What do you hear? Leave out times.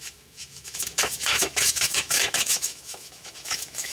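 A deck of tarot cards shuffled by hand, a rapid run of card flicks.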